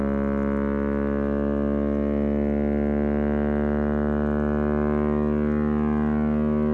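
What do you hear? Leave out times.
Vintage Chrysler air raid siren, repowered with a replacement motor, sounding a steady, many-toned wail.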